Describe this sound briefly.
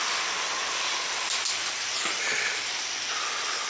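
Garden watering: water spraying steadily onto sugarcane mulch and young vegetable plants, an even hiss.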